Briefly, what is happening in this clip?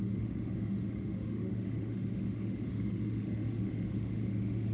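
Boeing 777-300ER's GE90-115B jet engines running at taxi power, a steady low rumble with a faint high whine, heard from inside the passenger cabin.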